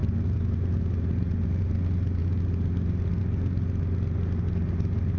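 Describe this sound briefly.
Robinson R22 helicopter heard from inside its cabin in flight: a steady low drone of the engine, rotors and transmission that holds even throughout.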